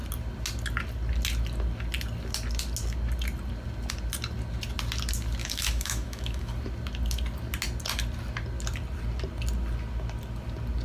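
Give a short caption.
A person biting and chewing a chocolate-coated snack bar close to the microphone, with scattered crunches and wet mouth clicks, over a steady low hum.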